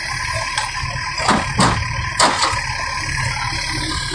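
Excavator diesel engine running steadily while the bucket empties a load of soil into a small truck's bed, with three sharp knocks within about a second, starting about one and a half seconds in.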